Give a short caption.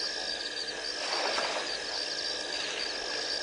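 Night chorus of insects at a waterhole.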